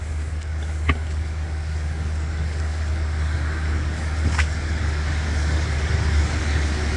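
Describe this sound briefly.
A steady low mechanical hum with light cookware handling over it.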